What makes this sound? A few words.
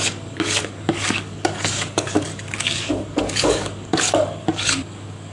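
spatula scraping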